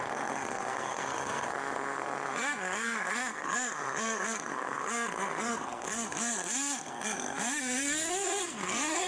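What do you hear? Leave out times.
Small nitro engine of an HPI Savage RC monster truck revving up and down in repeated bursts, with stretches of steady high-pitched running between them.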